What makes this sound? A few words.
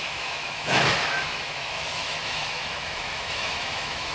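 steam locomotive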